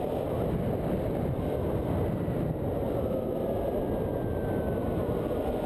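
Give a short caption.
Onboard-camera audio from a Multiplex Easy Star RC plane in flight: steady loud wind rush, with the faint whine of its electric pusher motor and propeller sliding up and down in pitch.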